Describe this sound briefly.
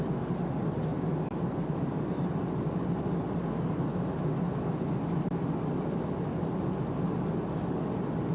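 Airliner cabin noise in flight: a loud, steady drone of jet engines and rushing air, with a low hum beneath.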